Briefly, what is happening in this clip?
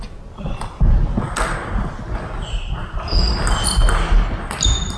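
Table tennis rallies: a celluloid-type plastic ball clicking sharply off rubber-faced bats and the table in quick back-and-forth runs, with shoes squeaking briefly on the court floor.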